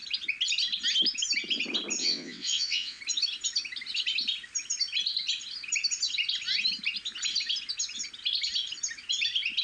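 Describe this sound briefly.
European goldfinch twittering: a rapid, unbroken stream of bright chirps and trills.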